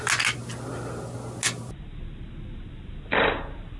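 Metallic clicks from a striker-fired pistol being worked during dry fire: three quick clicks near the start as the slide is handled, another single click about one and a half seconds in, then the loudest, a sharp snap with a brief ring about three seconds in as the trigger breaks on a chamber holding a laser training cartridge.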